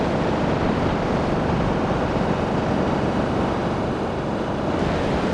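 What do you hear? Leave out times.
Whitewater rapids rushing with a steady, unbroken noise of moving water.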